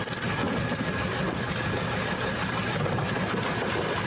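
Fishing boat's engine running steadily and loud, with a fast even low beat.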